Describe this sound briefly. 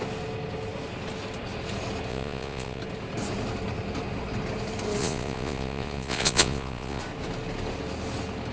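John Deere tractor's engine running steadily while it pushes a snow plough, heard from inside the cab, with a few short sharp clicks.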